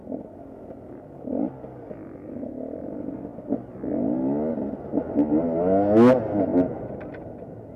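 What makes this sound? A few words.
motorcycle engine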